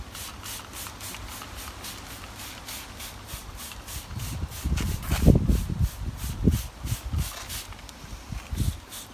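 Hand trigger spray bottle squirting liquid onto hosta leaves in a quick run of short sprays, about three a second. From about halfway through, louder low rumbling and thumps sit under the spraying.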